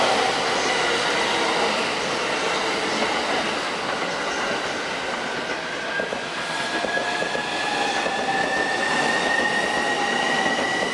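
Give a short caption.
JR East electric commuter train moving past.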